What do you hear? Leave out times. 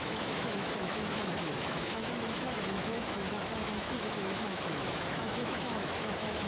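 Steady rain sound, with a faint voice speaking affirmations buried beneath it as a subliminal track.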